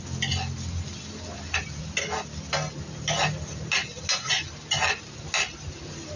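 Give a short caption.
A metal spatula scraping and clinking against a wok in irregular strokes as okra is stir-fried, with oil sizzling underneath.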